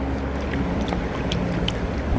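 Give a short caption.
Shallow creek water rushing and splashing around a gold pan held in the current while rocks are scrubbed clean by hand, with scattered small clicks as the rocks knock together.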